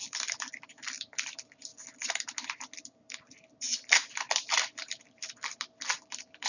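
A trading-card booster pack's foil wrapper crinkling and tearing as it is opened by hand: a dense run of irregular crackles, with a couple of short pauses.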